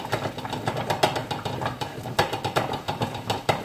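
Rapid, irregular clicks and light clatter of small items being handled on a table.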